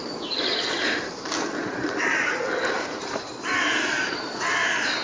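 Crows cawing: several separate harsh caws in the second half.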